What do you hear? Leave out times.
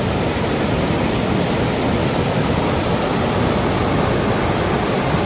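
Waterfall and river rapids over rock ledges, a steady rushing of water.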